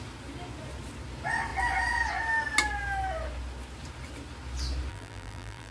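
One long bird call of about two seconds, falling in pitch at its end, with a sharp click partway through and faint clicks around it.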